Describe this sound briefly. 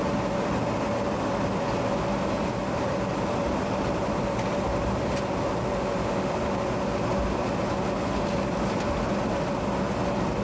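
Inside an airliner cabin during a night taxi: the jet engines run at low taxi thrust, a steady engine drone over rumbling, with several constant tones that do not change.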